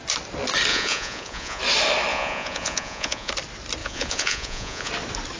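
Desk telephone being hung up and a new number dialled: a scatter of sharp plastic clicks, with a short rustle about one and a half seconds in.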